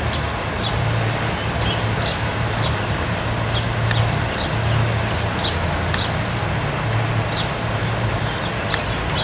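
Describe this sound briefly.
Green bee-eaters calling.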